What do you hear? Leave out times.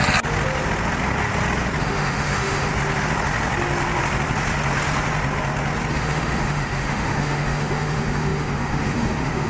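A small boat engine running.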